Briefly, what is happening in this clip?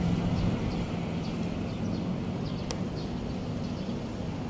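Steady city street traffic noise with a low engine hum, and short high chirps of small birds scattered throughout.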